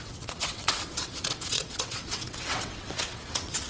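Small scissors snipping through folded printed paper to cut out petals: a run of faint, irregular snips.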